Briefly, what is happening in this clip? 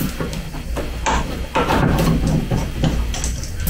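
Wooden tufting frame being handled and flipped around.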